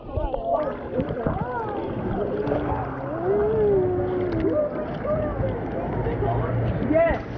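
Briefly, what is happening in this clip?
Hot tub water churning and bubbling, heard deep and muffled through a camera dipping under and out of the water.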